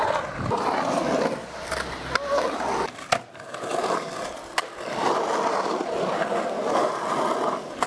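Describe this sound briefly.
Skateboard wheels rolling and carving across the bowl of an empty swimming pool, the rolling noise swelling and fading with each pass, with several sharp clacks of the board.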